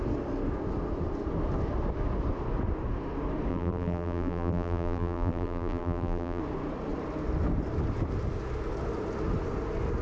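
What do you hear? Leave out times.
Steady loud wind buffeting the microphone of a chest-mounted camera on a bicycle ridden at speed, with continuous low riding rumble underneath.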